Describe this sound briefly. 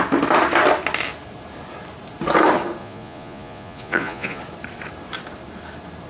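Steel Allen bolts clinking as they are picked up and started by hand into a Harley Sportster engine's cam cover.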